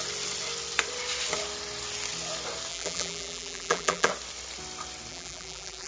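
Onions and spices frying in oil in a non-stick kadai, a steady sizzle, while a spatula stirs and scrapes through them, with a few sharp clicks of the spatula against the pan about three and a half seconds in.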